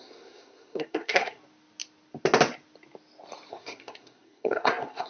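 Plastic battery holder and AA cells being handled and pulled out of a clamp meter: a series of short clicks and clatters, with a louder clack near the middle and a run of small knocks near the end, over a faint steady hum.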